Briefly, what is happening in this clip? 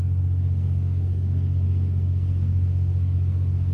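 Steady low engine drone running evenly.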